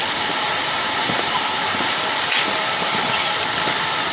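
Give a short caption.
Steady hiss of steam from a standing ride-on scale steam locomotive, with a few sharp clicks scattered through it.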